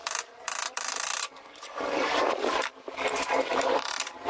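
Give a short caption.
Hand screwdriver driving screws into the wooden frame of a bamboo chicken coop's door: short bursts of scraping and grinding.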